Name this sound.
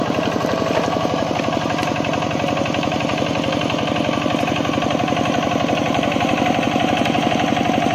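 engine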